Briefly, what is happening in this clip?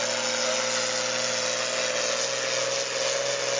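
John Deere 4020's six-cylinder diesel engine running hard under load while pulling a weight-transfer sled, a steady strained drone whose pitch creeps up slightly.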